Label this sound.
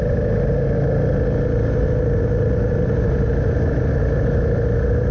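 vehicle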